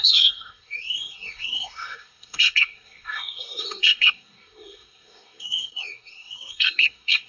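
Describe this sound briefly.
Oriental magpie-robin singing.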